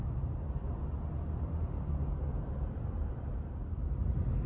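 Steady road noise of a moving car heard from inside the cabin: a low, even rumble of tyres and engine.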